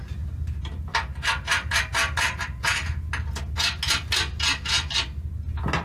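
Light metallic clicking, about three to four clicks a second, as the eyebolt and hook of a snow plow's coil tension spring are turned by hand on the steel blade. The clicking stops about four and a half seconds in, with one more click near the end.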